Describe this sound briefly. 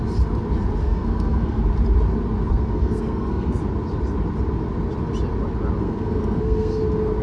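Cabin sound of a Boeing 737 MAX 8 on the ground, its CFM LEAP-1B engines running at low taxi power: a steady hum with a couple of engine tones over a low rumble.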